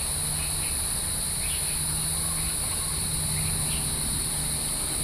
土角厝水上餐廳, 埔里鎮桃米里 - A small village in the morning
Bird calls, Traffic noise, Stream, Outside restaurant, A small village in the morning
Puli Township, 水上巷, 12 June 2015